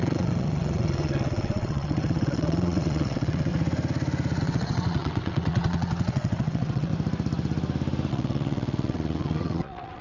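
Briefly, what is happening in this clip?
Small motorcycle engine revved over and over, its pitch rising and falling again and again. It is loud and starts and stops abruptly.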